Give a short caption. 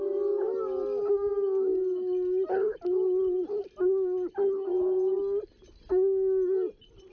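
A pack of Gascon Saintongeois hounds baying on the wild boar's line.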